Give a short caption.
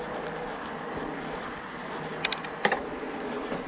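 Riding noise of a Cube Acid Hybrid e-mountain bike.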